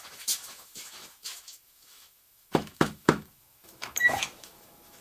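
Light footsteps, then three quick, loud knocks on a door about three seconds in, followed by the click and rattle of the door knob turning as the door is opened.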